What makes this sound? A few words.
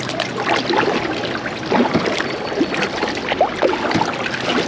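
kayak paddling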